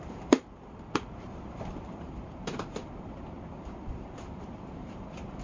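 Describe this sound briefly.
Bacon sizzling in a frying pan with a steady hiss.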